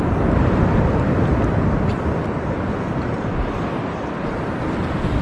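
Steady low rushing noise of wind on the microphone and moving seawater, with a few faint clicks.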